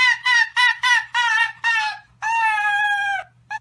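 Dog making a high-pitched, laugh-like "hehehe" call: a run of short yips about four a second, then one long drawn-out call that sinks a little in pitch, and a last brief yip near the end.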